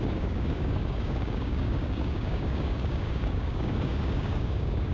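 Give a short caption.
Steady wind and road noise of a car travelling at expressway speed on a rainy day, a dense, unbroken rush that is heaviest in the low end.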